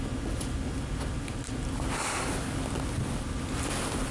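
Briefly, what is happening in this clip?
A man's audible breaths during a silent pause, three of them, the first the loudest, over a steady low rumble of room noise.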